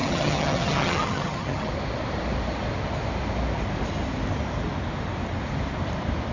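Steady city street traffic noise: motor vehicles running and passing, with a slight swell about half a second in.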